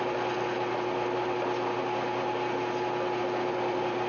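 Drill press running with a steady hum while a DeWalt step drill bit cuts into medium-hardness steel.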